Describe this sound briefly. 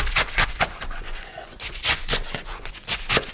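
Fresh napa cabbage crunching and snapping as its leaves are torn off and the head is pulled apart by hand.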